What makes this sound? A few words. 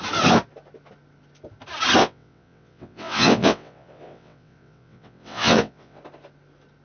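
cordless drill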